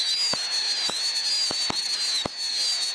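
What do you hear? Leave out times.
Weco 'Vampir' 15-shot firework battery firing.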